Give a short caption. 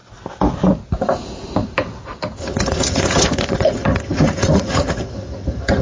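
Hands handling the plastic parts of a chainsaw's recoil starter.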